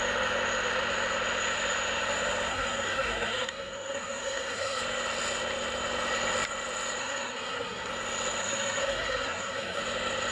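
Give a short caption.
Challenger MT865C tracked tractor's diesel engine running steadily under load while pulling a reversible plough through the soil.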